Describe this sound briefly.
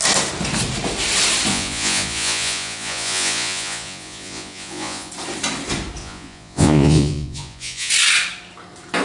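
Cardboard packaging being opened: a utility knife cutting packing tape, with scattered scrapes and knocks of cardboard being handled.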